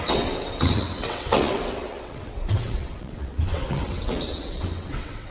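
Squash doubles rally: the ball cracks off racquets and the walls about once a second, with sneakers squeaking on the hardwood floor between shots. The hits ring in the enclosed court.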